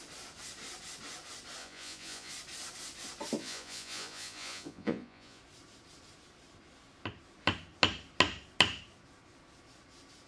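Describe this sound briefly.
A wood chisel cutting a square pocket into a wooden panel.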